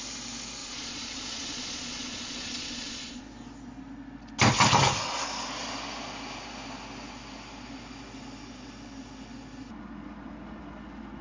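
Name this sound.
quenching hiss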